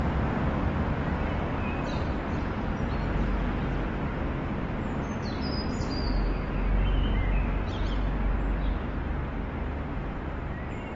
Innstraße, Innsbruck, Österreich - Morgenstimmung im Waltherparkpark
vogelweide, waltherpark, st. Nikolaus, mariahilf, innsbruck, stadtpotentiale 2017, bird lab, mapping waltherpark realities, kulturverein vogelweide, vogelgezwitscher, autos fahren vorbei